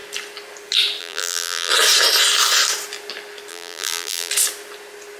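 Crab leg shells being cracked and pulled apart by hand: a sharp snap about a second in, a longer crackling rush, then a few smaller clicks.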